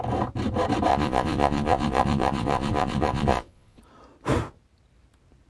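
Large triangle file cutting a notch into soft brass in the knife's file-work pattern: a continuous rasping run of about three seconds, then one more short stroke.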